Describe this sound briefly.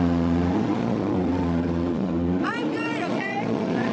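Tank engine running steadily as the tank drives along, with the noise of its tracks, heard from on top of the hull. The engine note shifts up and down several times.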